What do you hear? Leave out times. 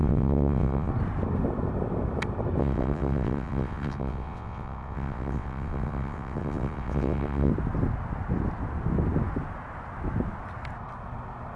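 Wind buffeting the microphone with an uneven low rumble, with a few faint scattered clicks.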